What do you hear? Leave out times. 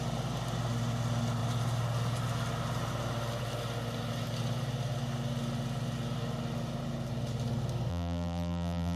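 Zero-turn riding mower's engine running steadily as the mower drives across the lawn.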